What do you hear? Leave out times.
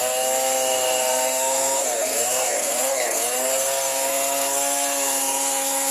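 Stihl two-stroke chainsaw running at high throttle while cutting through a large log. The engine note sags and recovers several times as the chain bites.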